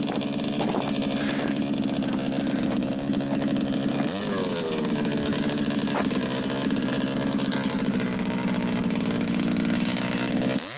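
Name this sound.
RC car engine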